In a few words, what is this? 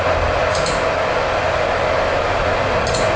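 computer mouse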